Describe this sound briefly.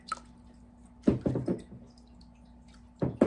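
Water splashing and dripping as a small metal utensil is dipped into and lifted out of plastic buckets of water.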